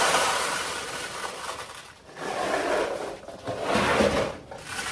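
Steel pachinko balls pouring into the upper hopper of a vintage Heiwa pachinko machine, a dense metallic clatter that fades over the first two seconds, then three shorter bursts of clatter as balls run down through the machine's channels.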